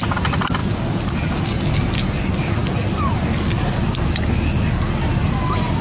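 Outdoor background: a steady low rumble with faint scattered chirps and short whistling glides, and a sharp click about half a second in.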